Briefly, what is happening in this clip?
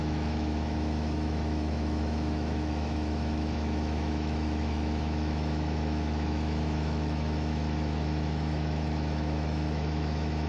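Zero-turn lawn mower's engine running at a steady speed while mowing, an even drone that holds one pitch throughout.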